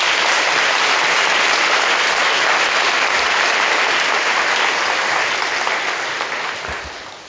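Applause from an audience of schoolchildren, many hands clapping at once, tapering off over the last couple of seconds.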